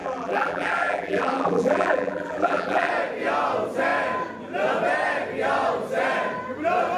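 A crowd of men shouting together in unison, short loud calls repeated over and over in quick succession.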